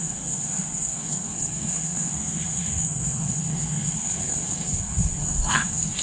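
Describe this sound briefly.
Steady, high-pitched drone of insects in a summer forest, unbroken throughout.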